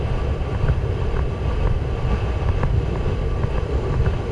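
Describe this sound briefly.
Wind buffeting a rider-worn GoPro's microphone as a horse gallops on a dirt track.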